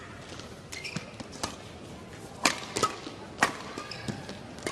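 Badminton rally: sharp taps of rackets hitting the shuttlecock and players' shoes on the court, a handful of hits a fraction of a second to a second apart, over faint arena noise.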